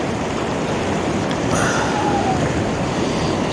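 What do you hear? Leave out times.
Sea surf washing steadily over shoreline rocks, with some wind on the microphone.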